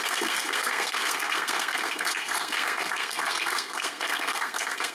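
Audience applauding: many people clapping at once in a dense, steady patter that begins to thin out near the end.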